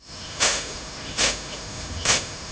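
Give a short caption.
Insects droning steadily in two high, thin tones.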